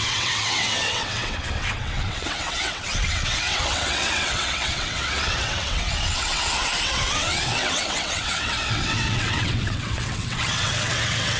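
A custom Arrma Typhon/Senton-based electric RC rally car being driven hard on concrete: its brushless motor whines, rising and falling with the throttle, and the tyres squeal as it slides. The sound cuts out abruptly near the end.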